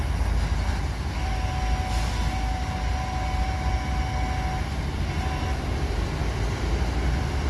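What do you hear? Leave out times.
Hydraulic excavator's diesel engine running steadily while it lifts and sets precast concrete U-ditch segments.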